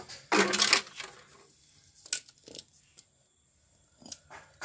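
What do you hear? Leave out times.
A metal oil catch tray clattering and scraping as it is set down on the paving stones under the engine.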